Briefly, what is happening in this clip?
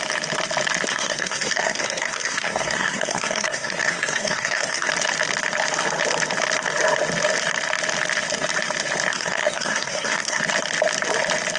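Underwater sound on a coral reef heard through a submerged camera: a dense, steady crackle of tiny clicks, with a faint steady hum beneath.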